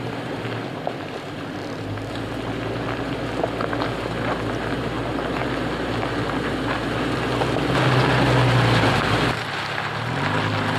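Toyota Tacoma pickup driving slowly over a rocky dirt track, engine hum and tyres on gravel with scattered crunches and clicks of stones. It grows louder as the truck comes near and is loudest about eight seconds in, then changes abruptly about nine seconds in to a steadier, quieter engine hum.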